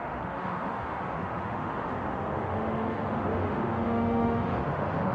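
Steady hum of road traffic, with a faint engine tone joining it about two and a half seconds in and fading about a second and a half later.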